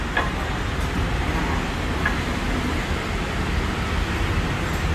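A steady low rumble, with a couple of faint metal clicks as a wrench works on a car's front brake caliper and hub.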